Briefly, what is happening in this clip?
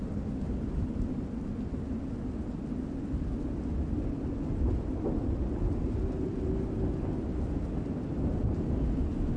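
Layered storm ambience: steady rain and wind under a continuous low rumble of thunder.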